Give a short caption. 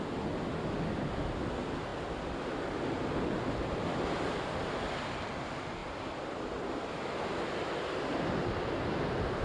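Ocean surf breaking and washing over lava rocks, swelling and easing with each wave, with wind rumbling on the microphone.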